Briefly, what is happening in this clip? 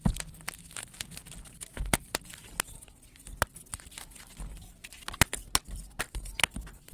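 Blocks of dyed gym chalk crumbling and cracking as they are squeezed and broken apart by hand: a dense, irregular run of sharp cracks and crunches over a soft powdery rustle, played sped up.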